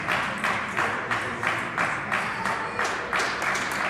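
Spectators applauding just after a table tennis rally ends, a dense patter of many hands clapping that starts suddenly.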